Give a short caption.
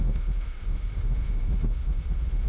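Wind buffeting an outdoor microphone: a loud, wavering low rumble.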